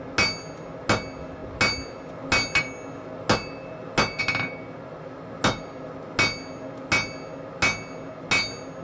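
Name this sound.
hammer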